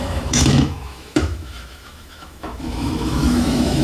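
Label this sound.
knife sharpening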